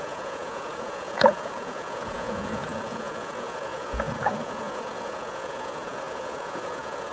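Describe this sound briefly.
Underwater recording: a steady buzzing drone throughout, with a few sharp clicks.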